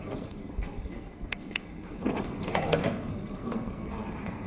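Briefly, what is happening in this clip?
Motorized sliding roof running along its track.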